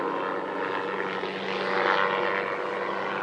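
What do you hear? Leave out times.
Helicopter flying low overhead.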